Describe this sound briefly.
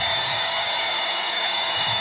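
Handheld electric spray gun running steadily, its motor giving a steady whine over the hiss of paint spraying, as it lays a first coat of colour onto a car door panel.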